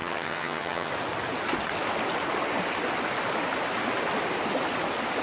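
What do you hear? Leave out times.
Shallow rocky mountain stream rushing over stones in a steady wash of water, with a few brief sharp knocks.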